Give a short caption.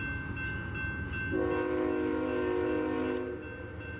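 Railroad crossing bell ringing steadily over the low rumble of an approaching BNSF freight train's diesel locomotives.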